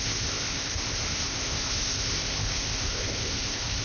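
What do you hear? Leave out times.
Heavy rain falling steadily, a dense even hiss.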